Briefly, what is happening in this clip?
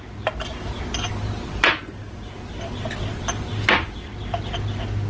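Metal tweezers clinking against a small glass jar: about a dozen sharp clinks at irregular intervals, over a steady low hum.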